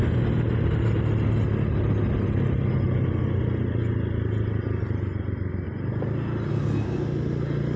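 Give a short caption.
Motorcycle engine running under way with road and wind noise.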